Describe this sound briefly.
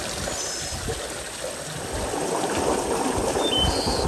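Spring water gushing from a spout and splashing into a stone basin, with chopped watermelon rind tumbling out of an enamel bowl into a stainless steel colander.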